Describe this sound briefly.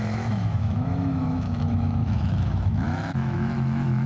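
Mud-bogging trucks' engines revving at high throttle as they churn through a mud pit one after another, the pitch swinging up and down as the throttle is worked.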